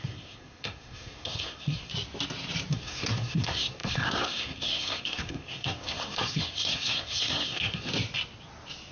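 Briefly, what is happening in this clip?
Soft rustling and many irregular clicks as a cat shifts about on a fridge shelf close to the microphone.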